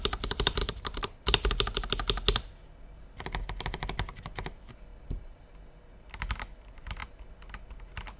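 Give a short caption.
Typing on a KBD67 Lite 65% mechanical keyboard fitted with Gateron Yellow linear switches.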